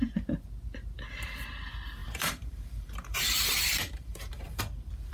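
Paper trimmer cutting paper strips: a faint rasping slide, a sharp click about two seconds in, then a short hissing slice through the paper a second later, with a few lighter clicks.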